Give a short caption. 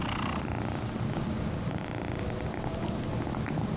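Calico kitten purring steadily while being scratched under the chin.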